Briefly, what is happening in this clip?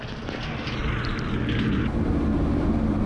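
Shaving, a razor rasping over beard stubble.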